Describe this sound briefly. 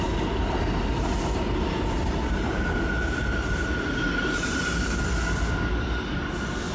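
New York City Subway C train pulling out of the station and running past: a steady rumble of wheels on rail with repeated clacking.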